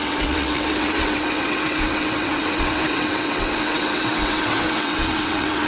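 Electric mixer grinder running at a steady speed, blending egg and oil into mayonnaise: a loud, even motor whir with a steady whine over it.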